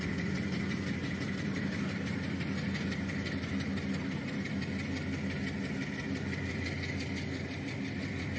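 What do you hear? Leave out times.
Pair of GE U20C diesel-electric locomotives running under load at low speed as they haul a loaded freight train, a steady deep engine note with a rumble.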